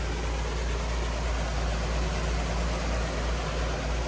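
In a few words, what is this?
diesel engine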